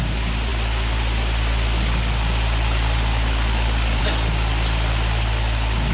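Loud, steady low rumble with a hum and an even hiss over it, without a break; the pattern of a sound system or outdoor ambience, not speech.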